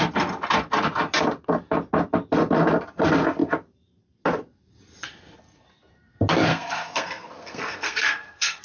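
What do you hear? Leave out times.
A diesel heater's outer cover rattling, clicking and knocking as its side clips are undone and the cover is worked loose and lifted off: two stretches of quick clicks and thunks with a short quiet gap between them.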